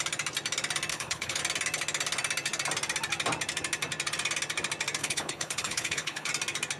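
A small engine running at a fast, even putter: a rapid steady train of sharp pulses over a low hum.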